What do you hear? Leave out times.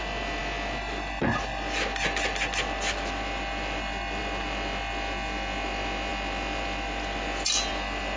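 Sharp knocks of a metal cake tin against a hard work surface.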